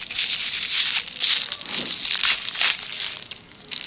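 Aluminium foil wrapper crinkling in quick, irregular crackles as hands unfold and open a small foil packet, easing off near the end.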